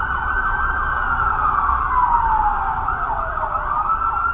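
A siren wailing. Its pitch holds high, sinks slowly over about two seconds, then climbs back up near the end, over a low rumble.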